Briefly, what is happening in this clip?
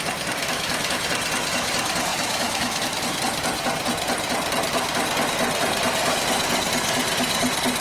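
Small single-cylinder steam engine running steadily on live steam from a coal-fired boiler: a fast, even mechanical beat with steady steam hiss over it.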